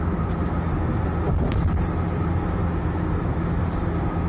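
Steady engine and road noise inside a moving car's cabin, a constant low hum. A short tick about one and a half seconds in.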